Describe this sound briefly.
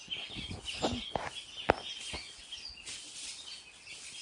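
Small birds chirping steadily in the forest, with a few scattered knocks and clicks.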